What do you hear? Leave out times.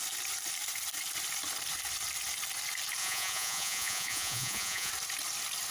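Masala-coated chicken pieces shallow-frying in hot oil in a pan: a steady sizzle with fine crackling spatters, and a spatula moving the pieces now and then.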